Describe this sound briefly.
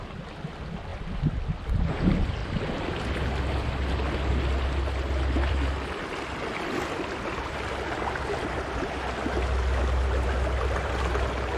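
Shallow freestone river running over rocks in a riffle.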